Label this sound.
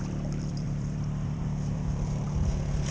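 motor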